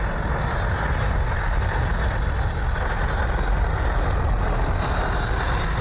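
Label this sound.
jet engine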